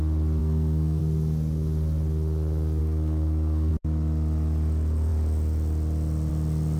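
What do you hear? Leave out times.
Britten-Norman Islander's engines and propellers heard inside the cabin in flight: a steady low drone with several even hum tones.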